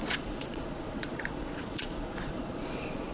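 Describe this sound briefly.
Side cutters crunching and snapping a small clear plastic part apart: several sharp cracks and clicks at irregular intervals.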